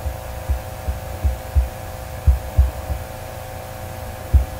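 Steady electrical hum with soft, irregular low thumps, about two or three a second, bunched with gaps between.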